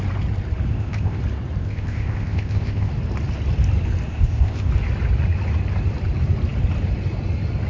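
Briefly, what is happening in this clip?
Steady wind noise on the microphone: an even low rumble with a fainter hiss above it.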